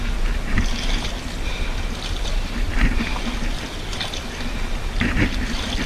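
Shallow swamp water splashing and sloshing in short, irregular bursts as a deer carcass is moved through it beside a canoe, over a low steady rumble.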